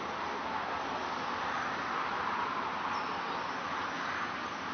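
A road vehicle passing, its rushing noise swelling to a peak around the middle and fading near the end, with birds chirping faintly.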